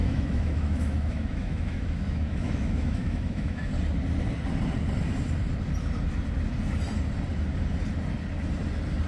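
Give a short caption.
Wheeling & Lake Erie freight train rolling past.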